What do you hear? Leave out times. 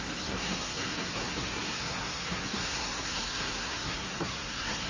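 Steam train hauled by LNER J27 0-6-0 locomotive 65894 pulling slowly past: a steady rush of steam and running noise.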